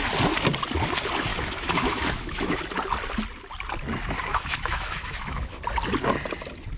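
A hooked shark thrashing at the surface beside a small boat, with irregular splashing and water slapping against the hull.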